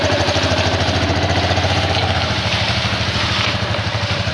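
A Yamaha 250 cc single-cylinder motorcycle engine running at low, steady revs, its rapid even firing pulses heard throughout.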